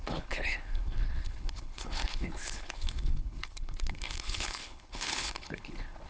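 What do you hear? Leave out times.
Dry nori sheet crinkling and tearing as it is split in half by hand, among small handling clicks, with wind buffeting the microphone throughout.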